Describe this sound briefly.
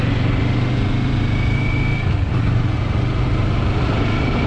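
Motorcycle engine running under way with wind rushing over the microphone.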